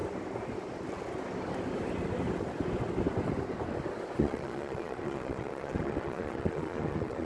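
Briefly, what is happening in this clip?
Outdoor city ambience: a steady low rumble of traffic with wind buffeting the microphone.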